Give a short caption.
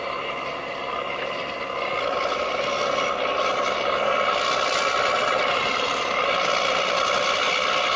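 A large farm tractor's diesel engine running loud, its pitch shifting as it comes closer. After an abrupt cut, a yellow rubber-tracked tractor's engine grows steadily louder as it drives toward the listener.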